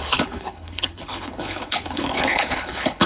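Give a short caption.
Cardboard packaging being handled: a smartwatch box's cardboard inner tray and sleeve being folded open, giving a scatter of light clicks, taps and scrapes.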